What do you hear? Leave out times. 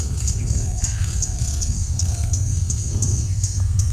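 Tropical forest ambience: birds calling over a steady high insect whine and rapid high-pitched chirping, with a continuous low rumble underneath.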